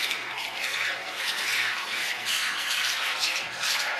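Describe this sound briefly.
Aerosol can of Great Stuff expanding spray foam hissing unevenly as foam is pushed out through its straw applicator.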